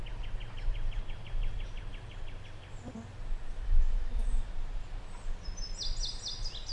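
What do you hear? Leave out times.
Outdoor park ambience.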